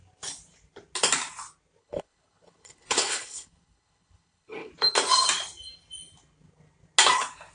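A metal spoon scraping and clinking against a steel bowl while whipped cream is scooped out, in about five short bouts. One bout, about four and a half seconds in, leaves a brief metallic ring.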